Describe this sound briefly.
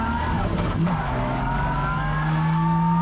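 Toyota Vios race car's 1.5-litre 1NZ four-cylinder engine at racing speed. The revs climb.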